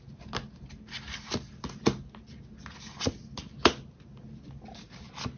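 Tarot cards being handled and laid down on a table: a scattering of short, sharp card slaps and snaps, the loudest about halfway through.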